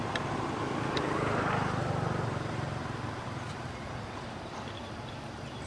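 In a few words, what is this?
vehicle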